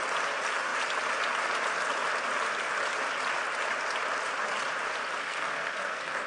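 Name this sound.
applause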